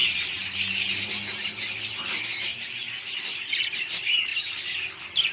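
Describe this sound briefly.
Budgerigars chirping continuously, many short high calls overlapping in a steady chatter.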